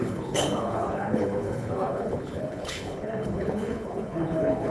Carpiano (MI), Italy - A coffee at the bar
Taking a coffee at the bar on a Saturday morning. Church bells, old people (i vècc) speaking dialects, guests at the desk.
Carpiano Province of Milan, Italy, 20 October